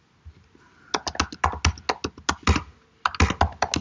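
Typing on a computer keyboard: a quick run of key clicks starting about a second in, a short pause, then a second run near the end.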